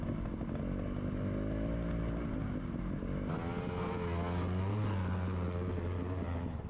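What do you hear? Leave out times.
GasGas TXT 250 two-stroke trials bike engine running while riding, its pitch rising and falling with the throttle.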